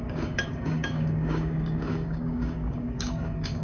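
Metal spoon clinking and scraping against a glass bowl as cereal and milk are scooped, a handful of light clinks spread over the few seconds, with a low steady hum underneath.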